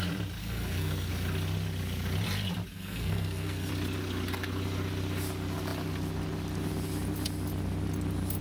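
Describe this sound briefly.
Chevrolet Beretta engine running with its muffler removed, a steady low exhaust drone heard from inside the cabin. It sounds like a four-cylinder with a fart-can muffler.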